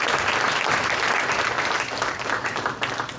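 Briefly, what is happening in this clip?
Audience applauding.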